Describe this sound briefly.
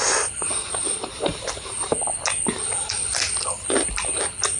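Close-up mouth sounds of a person eating boiled beef off the bone and rice: biting, chewing and wet smacking with many sharp clicks and crunches throughout.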